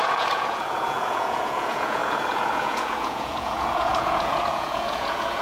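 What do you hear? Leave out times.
Bachmann Class 37 model locomotive's DCC sound decoder playing a Class 37 diesel engine through a Megabass speaker, a steady engine drone with a deep rumble.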